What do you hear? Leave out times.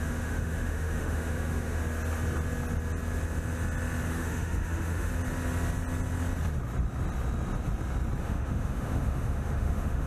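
Police motorcycle engine running steadily under wind noise.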